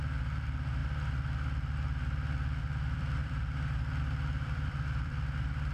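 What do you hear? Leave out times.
An Aeronca light plane's engine and propeller running in steady flight, an unbroken drone with no change in pitch.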